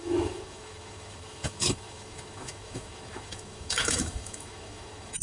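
Scattered handling clicks and light knocks as an oscilloscope test probe and equipment are handled at a circuit board: a sharp click about one and a half seconds in, a quick run of clicks about three and a half seconds in, and a louder thump near the end.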